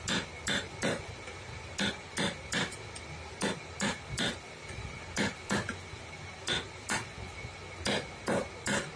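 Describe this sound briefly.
Hammer tapping a wood-carving chisel into wood, in quick runs of about four strikes with short pauses between, repeated about a dozen times.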